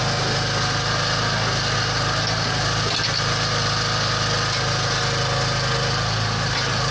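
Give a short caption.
The small 9 hp petrol engine of a towable backhoe runs steadily, driving the hydraulics while the bucket digs and dumps gravel. A few sharp knocks of the bucket and stones cut through the engine noise.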